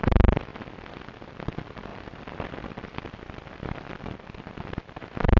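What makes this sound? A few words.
film soundtrack noise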